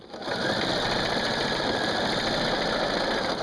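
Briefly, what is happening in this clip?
Domestic sewing machine stitching a three-step zigzag through thick cotton prefold with elastic.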